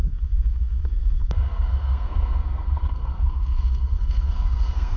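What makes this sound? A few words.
scuba regulator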